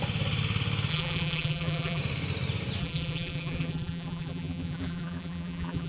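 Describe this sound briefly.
Small birds chirping over a quiet outdoor background.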